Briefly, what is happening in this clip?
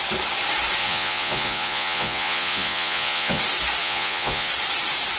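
Diced chicken breast and onion sizzling in oil as they sauté in a frying pan, a steady hiss, with a wooden spoon stirring and knocking softly against the pan now and then.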